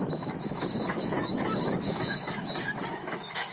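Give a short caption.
Hyundai crawler excavator's diesel engine running under load.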